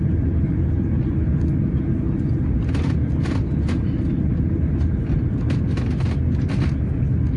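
Steady low rumble of engine and airflow noise inside a jet airliner's cabin during its descent to land, with a few faint clicks around the middle.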